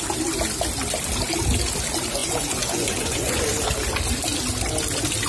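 Water from a small decorative garden rock fountain, trickling and pouring steadily into its pool.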